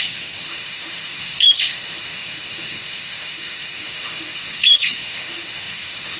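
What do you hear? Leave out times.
Prenjak calling energetically.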